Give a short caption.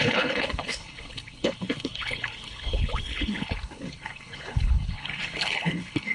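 Water splashing.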